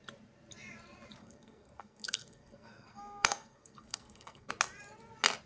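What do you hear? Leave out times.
Lump of Snezhok chalk being bitten and chewed close to the microphone.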